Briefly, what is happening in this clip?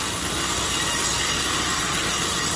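Large band sawmill blade ripping lengthwise through an old, very hard coconut-palm log: a steady, loud sawing noise with a strong high hiss.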